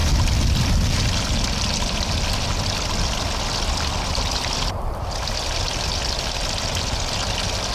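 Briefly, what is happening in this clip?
Water trickling down a muddy bank.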